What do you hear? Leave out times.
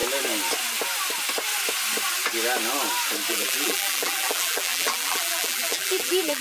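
Chicken pieces sizzling steadily as they fry in an iron karahi over a wood fire, stirred with a wooden spatula.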